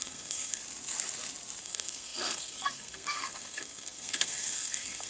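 Pork ribs and skewered pork grilling over hot charcoal, with fat dripping onto the coals: a steady sizzle with scattered crackles and pops.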